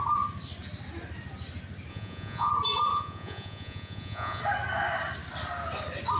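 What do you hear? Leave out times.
Caged zebra doves (perkutut) calling.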